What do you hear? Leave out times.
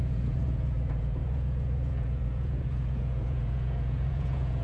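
Flatbed truck driving slowly along a dirt road while towing a road drag: a steady, unchanging low engine drone throughout.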